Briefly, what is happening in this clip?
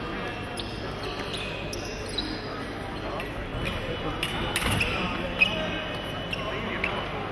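Fencers' footwork on a metal piste: scattered thuds and knocks with brief high rubber-sole squeaks, over the steady hum of a large hall.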